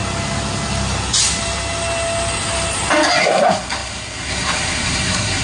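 Peterbilt Heil front-load garbage truck running with a steady low engine rumble and a thin steady whine. A sharp click comes near the middle of the first half, and a short, loud burst of noise about two and a half seconds in.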